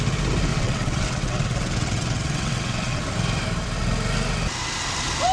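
Motorcycle engine running steadily as the bike is ridden, a low pulsing drone. Near the end it drops away and a steady high held tone begins.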